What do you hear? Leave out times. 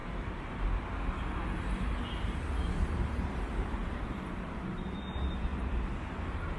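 Steady city road traffic: cars driving along a busy avenue, a continuous mix of engine and tyre noise.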